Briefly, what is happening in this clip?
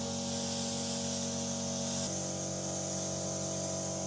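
Gravity-feed air spray gun hissing steadily as it sprays paint onto sheet metal, over a steady machine hum.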